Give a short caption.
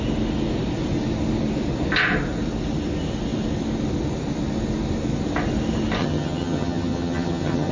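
Steady low mechanical hum of running workshop machinery, with a few short metal clinks and knocks as diffusion pump parts are handled and fitted.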